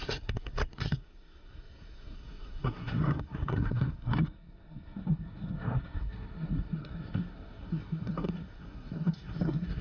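Wind buffeting the camera microphone in irregular rumbling, crackling gusts, three bunches of them, over the steady rushing roar of Horseshoe Falls.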